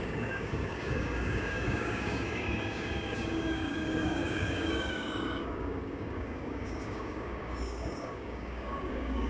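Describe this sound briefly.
Class 465 Networker electric multiple unit braking into a platform.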